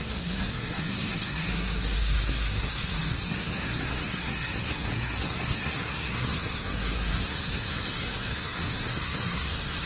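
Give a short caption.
Boeing 787-9 jet engines running steadily, a constant high rushing whine heard from right under the aircraft's nose.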